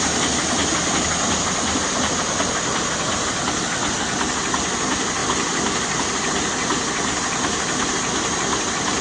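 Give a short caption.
Buhrs BB700 envelope inserter running under test: a steady, dense mechanical whir and rapid fine clatter from its feeders and transport, with a strong high hiss.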